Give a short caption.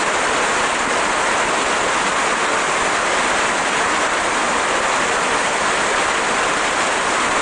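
Small waterfall on a mountain stream pouring over boulders into a pool: a steady rush of water.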